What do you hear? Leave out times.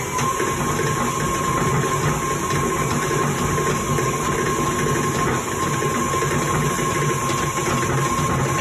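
Electric tilt-head stand mixer running steadily with its paddle beater, creaming butter and sugar: a steady motor whine over a low hum and the churn of the mix in the steel bowl.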